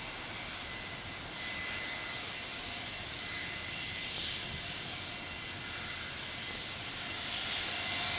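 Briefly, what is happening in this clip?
The CFM56 turbofan engines of an Airbus A318-111 run with a steady high whine over a rushing noise.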